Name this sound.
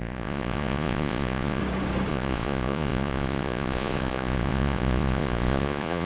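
truck engine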